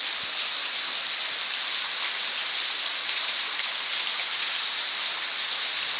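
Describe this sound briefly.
Heavy rain falling steadily, with water pouring off the edges of clay-tile roofs.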